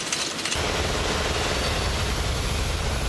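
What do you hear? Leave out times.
Steady hum of engines and ground equipment on a flight line, the kind of machinery that drives bomb lift trucks and munitions trailers.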